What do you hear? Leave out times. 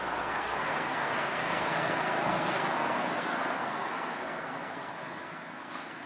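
A road vehicle passing by.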